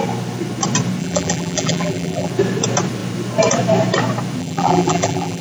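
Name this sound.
computer mouse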